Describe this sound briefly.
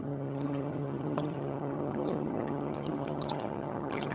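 Water sloshing and lapping around a small boat on the bay, with scattered clicks and knocks.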